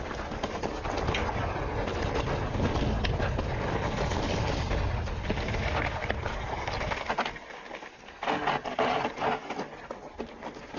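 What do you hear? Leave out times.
Mountain bike riding down a stony dirt singletrack: tyres crunching over gravel and rocks and the bike rattling and clicking over the bumps.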